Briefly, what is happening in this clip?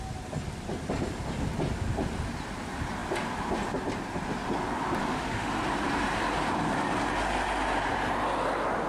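CAF Urbos trams rolling past on the track, wheels clattering over the rails.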